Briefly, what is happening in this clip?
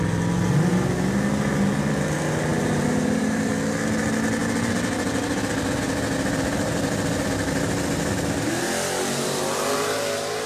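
X275 radial-tire drag cars at full throttle on a pass.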